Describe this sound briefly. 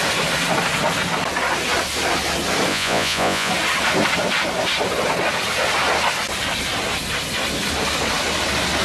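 Hot-water pressure washer jet spraying a semi truck's chassis, wheel arch and side panels: a steady hiss of water striking metal and plastic.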